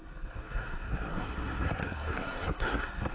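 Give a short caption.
2023 Yamaha YZ250 two-stroke single-cylinder dirt bike engine revving hard and constantly rising and falling in pitch as it is raced along a trail.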